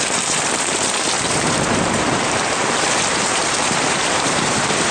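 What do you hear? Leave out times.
Heavy rain falling steadily.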